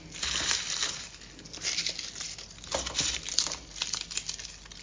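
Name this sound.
garlic skin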